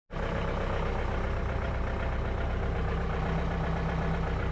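John Deere 4520 compact tractor's diesel engine running steadily at idle. The sound breaks off completely for a moment right at the start.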